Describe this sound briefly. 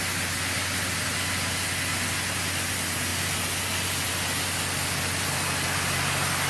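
Band sawmill running steadily, a low motor hum under an even hiss as the blade cuts through a log.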